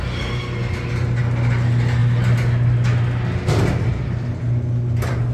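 Electric garage door opener running as the overhead door goes up: a steady motor hum with rattling from the door. There is a sharp clunk about three and a half seconds in and a lighter one a little later, and the hum stops near the end.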